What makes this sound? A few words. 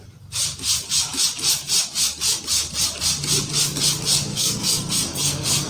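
head massage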